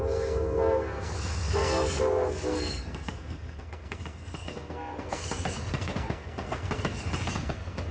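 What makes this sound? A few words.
train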